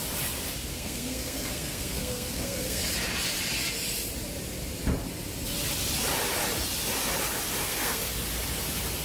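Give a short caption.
High-pressure washer lance spraying water onto a car body: a steady hiss over the low hum of the washer pump.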